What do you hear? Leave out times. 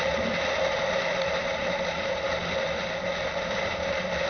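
Snowmobile engine running at trail speed, heard from the rider's seat.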